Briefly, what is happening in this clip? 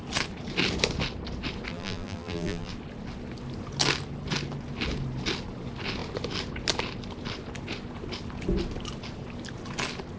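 A person biting and chewing crunchy wavy potato chips close to a microphone: irregular bursts of crisp crunching in clusters, with short pauses between mouthfuls. A faint steady hum runs underneath.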